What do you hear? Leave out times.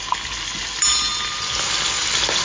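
Pork belly pieces sizzling in hot oil in a wok.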